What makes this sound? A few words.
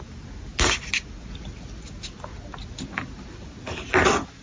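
foil wrapper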